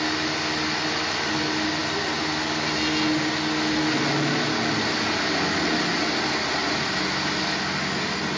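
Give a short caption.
Tormach PCNC 1100 CNC mill cutting a UHMW polyethylene disc, with a shop vacuum running hard at the cutter to pull away the chips.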